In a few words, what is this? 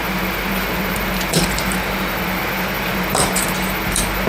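tweezers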